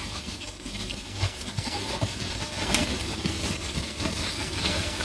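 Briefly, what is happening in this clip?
Eating sounds of a mukbang meal of pares and rice: chewing and a few sharp utensil clicks, over a steady low background rumble.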